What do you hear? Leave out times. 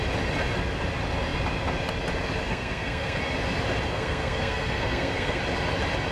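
Norfolk Southern mixed freight train's covered hopper cars rolling past, a steady rumble and clatter of steel wheels on the rails that holds level throughout.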